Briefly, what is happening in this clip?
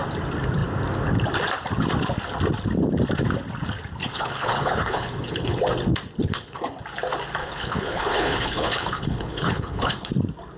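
Water splashing and sloshing irregularly as fish thrash in a framed hand net held at the surface of a fish tank, with sharp slaps of water and hands working among them.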